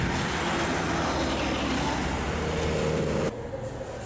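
A minibus engine running, with roadside traffic noise, as a passenger boards. The sound cuts off abruptly about three and a half seconds in, leaving quieter room tone.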